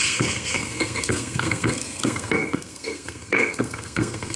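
Stone pestle grinding and knocking on a flat stone mortar (ulekan on cobek) as sambal ingredients are crushed: a gritty scraping broken by irregular sharp knocks.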